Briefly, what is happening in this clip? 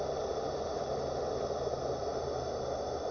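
Steady hiss of steam from a coal-fired live-steam miniature locomotive standing with its fire built up, with a low steady hum underneath.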